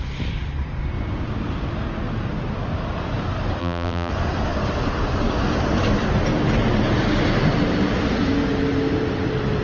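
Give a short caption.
Street traffic on a city bus corridor: diesel buses and cars running past with steady road and tyre noise.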